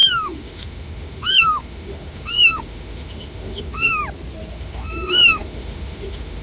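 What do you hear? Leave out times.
Young kittens mewing.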